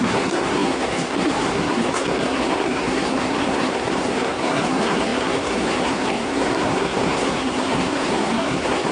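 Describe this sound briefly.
Steady rain falling, with drops pattering on a clear plastic sheet close by. It is an even hiss dotted with many small sharp drop ticks.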